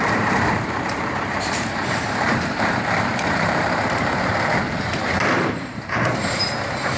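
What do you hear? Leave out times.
Three-axle tipper truck's diesel engine running steadily while the raised dump bed unloads earth.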